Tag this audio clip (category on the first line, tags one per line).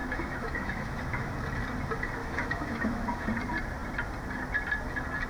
Soundscapes > Nature
modified-soundscape
weather-data
data-to-sound
natural-soundscape
field-recording
Dendrophone
nature
raspberry-pi
soundscape
phenological-recording
alice-holt-forest
sound-installation
artistic-intervention